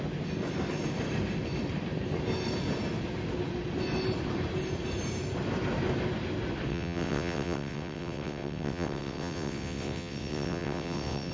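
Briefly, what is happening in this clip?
Freight train of covered hopper cars rolling past, a steady rumble and clatter of steel wheels on the rails.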